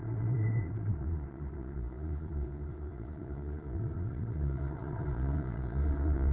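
BMW M2's turbocharged straight-six engine running under load with a deep rumble. The engine eases off and gets quieter in the middle, then builds again near the end.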